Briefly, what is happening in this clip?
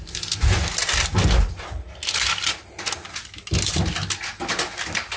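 A metal spoon scraping and spreading cake batter over parchment paper in a baking tray, with irregular soft scrapes and rustles of the paper.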